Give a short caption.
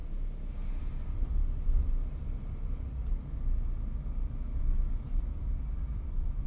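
A car driving slowly, heard from inside the cabin: the engine runs under a steady low road rumble.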